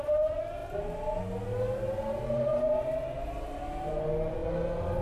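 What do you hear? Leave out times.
Tokyu 9000 series EMU accelerating from a stop, heard inside the car: its traction motors whine under the Hitachi GTO-VVVF inverter, several tones rising in pitch together as speed builds, over a low rumble from the running gear.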